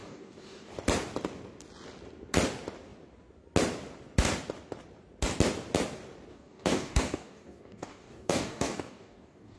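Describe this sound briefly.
Multi-shot fireworks cake firing aerial shots.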